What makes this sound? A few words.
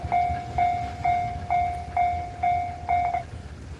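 crossing bell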